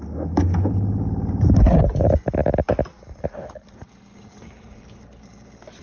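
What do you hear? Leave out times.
Handling noises: several sharp clicks and knocks.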